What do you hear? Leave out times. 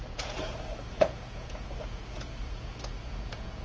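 Scattered irregular clicks and light knocks.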